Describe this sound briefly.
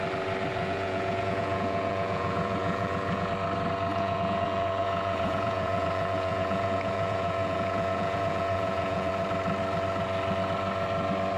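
Yamaha 6 hp two-stroke outboard running steadily with its leg in a drum of water.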